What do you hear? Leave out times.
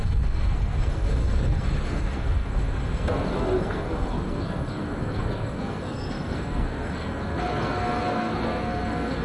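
Outdoor location ambience.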